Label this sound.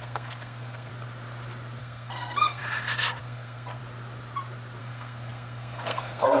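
dog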